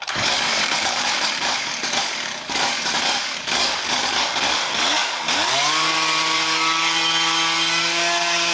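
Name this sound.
chainsaw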